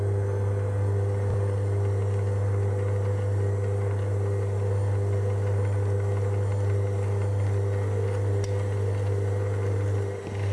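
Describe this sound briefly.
Kenwood kMix stand mixer's motor running steadily, driving its meat-mincer attachment as it grinds pork sausage meat through a finer plate.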